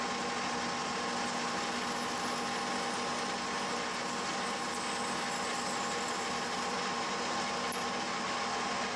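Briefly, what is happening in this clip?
Small hobby lathe running at 500 RPM with a steady whine, a rear-mounted parting blade cutting a slice off an aluminium bar under flood coolant.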